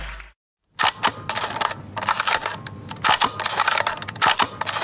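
Live-room noise fades out, and after a short silence come the glitchy static crackles and sharp irregular clicks of a video outro sting, with a few louder hits.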